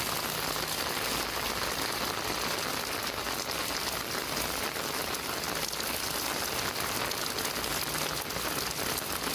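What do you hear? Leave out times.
Heavy rain pouring steadily onto a wet paved lane and roofs, an even hiss that holds without let-up.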